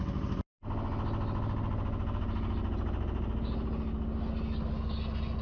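Sailboat's inboard diesel engine running steadily under way while motoring. The sound breaks off for a moment just under a second in, then the same steady engine drone resumes.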